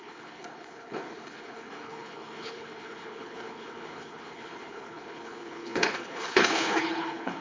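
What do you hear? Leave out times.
Pile-driving rig running.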